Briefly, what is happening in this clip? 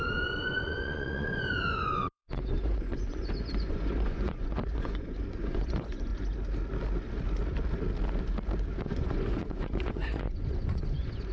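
A siren wailing in three slow rising-and-falling sweeps.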